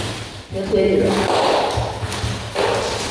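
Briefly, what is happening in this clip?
A large wooden wardrobe panel being handled and shifted on a hard floor: a few knocks and thuds with scraping between them.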